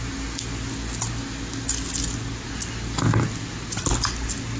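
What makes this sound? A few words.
watch bracelet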